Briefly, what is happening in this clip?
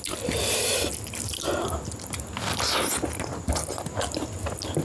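Close-miked eating by hand: wet chewing and lip-smacking of mouthfuls of curried chicken and egg.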